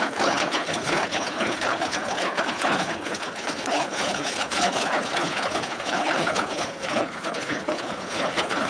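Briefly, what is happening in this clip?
Excavator-mounted rotary drum cutter grinding into a rock face, its carbide picks chipping stone in a dense, rapid crackle over the hydraulic motor's hum.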